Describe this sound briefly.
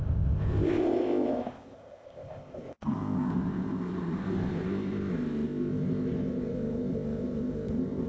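Ford F-150 Raptor pickup engines worked hard on dirt in a run of separate clips. First comes a long stretch of steady high-rev running as the truck spins its wheels in dust. After a brief quieter break, an engine revs, its pitch rising and dipping.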